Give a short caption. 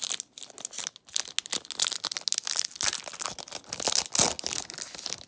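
Foil trading-card pack wrapper crinkling and being torn open by hand.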